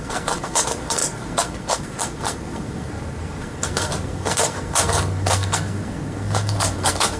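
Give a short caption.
Plastic clicking of a Yuxin Little Magic megaminx being turned during a solve: quick runs of several turns broken by short pauses.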